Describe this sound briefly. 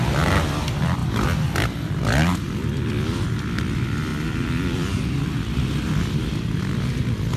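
A pack of motocross dirt bikes racing past, several engines revving up and down together over a steady rumble.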